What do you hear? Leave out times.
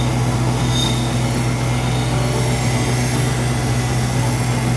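Belt grinder running steadily, with a strong motor hum and an even abrasive hiss as a steel chef's knife blade is ground against the moving belt.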